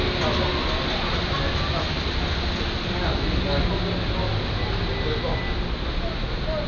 Da'an Rd., Da'an Dist. - Market
Market, Go through a lot of small restaurants
Taipei City, Taiwan, 4 June 2015